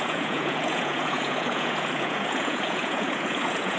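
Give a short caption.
Stream water rushing and splashing over rocks, a steady full rush.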